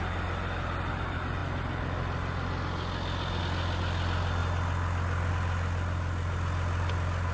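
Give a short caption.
Massey Ferguson 6180's straight-piped diesel engine running steadily.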